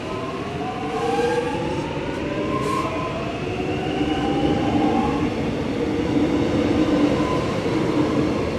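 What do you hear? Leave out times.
Suburban electric train pulling away, its traction motors whining in several tones that rise steadily in pitch as it accelerates, over a growing rumble of wheels on rail.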